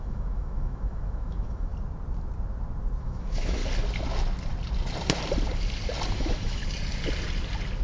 Berlin, Königsheide, Teich - pond ambience
23:09 Berlin, Königsheide, Teich
(remote microphone: AOM 5024HDR/ IQAudio/ RasPi Zero/ 4G modem)
Deutschland